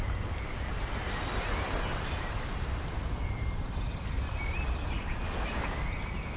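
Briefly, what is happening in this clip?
Waves breaking and washing up a shingle beach.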